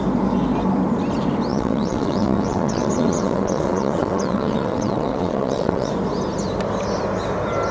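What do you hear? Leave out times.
Steady low drone of a distant hovercraft crossing the bay.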